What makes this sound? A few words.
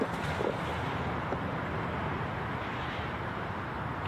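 background noise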